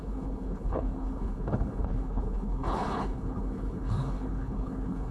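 Steady low rumble of an idling engine, with two short hissing bursts about two and a half and three and a half seconds in.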